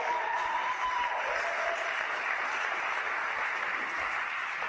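A room of guests clapping steadily. A high held tone rides over the clapping for the first second and a half.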